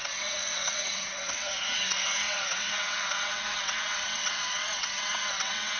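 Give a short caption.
Samsung Fino 30 DLX 35mm compact film camera's built-in motor.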